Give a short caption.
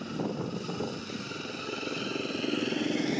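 A motor vehicle passing by.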